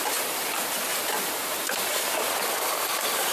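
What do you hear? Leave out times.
Light, irregular knocks of a child climbing down a wooden ladder, her hands and feet on the rungs, over a faint steady outdoor hiss.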